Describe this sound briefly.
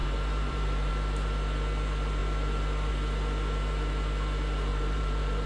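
Steady low hum with a hiss over it, unchanging throughout.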